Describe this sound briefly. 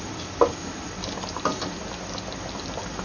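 Diced mango simmering in its own melted-sugar syrup in a pan: a faint, steady bubbling and popping, the fruit cooking down into jam.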